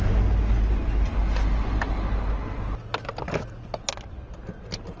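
Screwdriver and hand work on the plastic steering-column trim under a car's dashboard: a heavy low rumble for the first three seconds that then drops away, followed by a run of light clicks and knocks.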